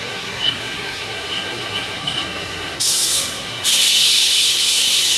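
Steady hum from a CNC mill, with a click and a few short high beeps from its control panel keys. From about two and a half seconds in, loud bursts of hissing air, the longest lasting about two seconds.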